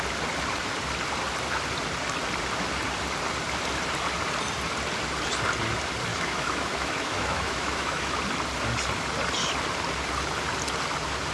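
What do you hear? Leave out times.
A small, rocky mountain stream running close by, a steady rush and babble of water over stones.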